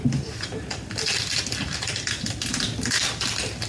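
Crinkling and tearing of a foil hockey card pack wrapper being opened by hand, in two short bursts of fine crackles: one about a second in, another near three seconds.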